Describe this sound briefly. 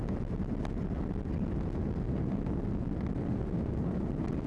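Airbus A340-300 cabin noise heard from a window seat while taxiing: a steady low rumble of the four CFM56 engines and the rolling wheels, with a few faint ticks.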